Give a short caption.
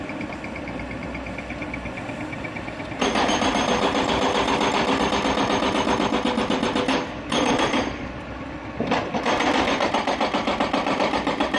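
Hyundai excavator's hydraulic rock breaker hammering into solid rock in a rapid, steady rattle of blows.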